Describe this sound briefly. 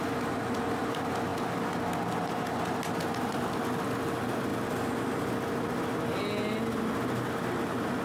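Road traffic noise: a steady wash of passing cars.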